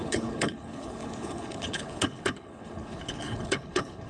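Hammer blows on the tile ridge: six sharp knocks in three quick pairs, about a second and a half apart.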